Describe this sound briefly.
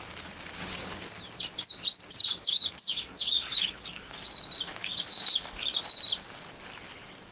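Small birds singing in the bush, with rapid high chirping phrases.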